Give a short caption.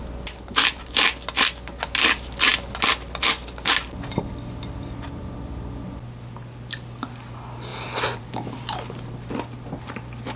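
A wooden spatula scraping and knocking fried rice out of a frying pan into a ceramic bowl.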